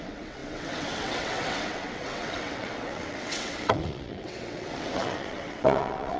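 Ice hockey play around the goal: skates scraping and carving on the ice in a steady rink rumble, with two sharp knocks about two seconds apart, the second louder, as sticks, puck or a player strike near the net.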